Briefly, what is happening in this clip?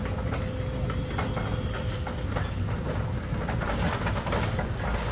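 A large engine running steadily.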